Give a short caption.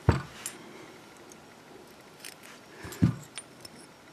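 Scattered light metallic clicks and taps of small brass lock parts being handled and knocked against a plastic pin tray.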